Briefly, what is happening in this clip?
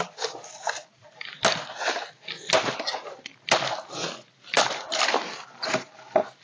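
Dry dead branches being broken up for firewood.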